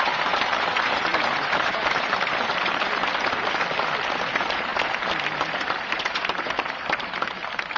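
Large open-air theatre audience applauding, a dense clatter of many hands clapping that dies down near the end.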